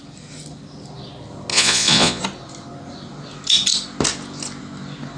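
Handling noises from sewing: a few sharp clicks and rustles as a button and the knitted fabric are handled, in clusters about two seconds in, around four seconds, and at the end.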